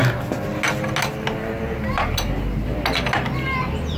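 Wrench clinking against metal while the fork top cap of a Suzuki GSR 600 is tightened: about seven sharp, irregularly spaced metallic clicks.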